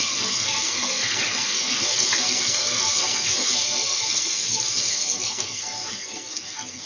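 Kitchen sink tap running while hands are washed of cooking oil: a steady hiss of water that comes on right at the start and drops lower about five seconds in.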